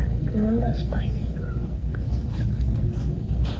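A faint voice murmuring or whispering briefly about half a second in, with scattered small clicks over a steady low hum.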